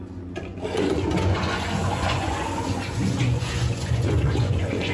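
A newly installed ceramic toilet flushing: about a second in, a rush of water starts and keeps swirling through the bowl. This is the test flush that checks the fresh installation for leaks before the base is sealed.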